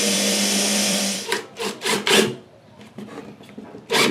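Cordless drill running steadily as it bores a pilot hole into a pine board, stopping about one and a half seconds in. A few short bursts of sound follow, then a quieter stretch and more short sounds near the end.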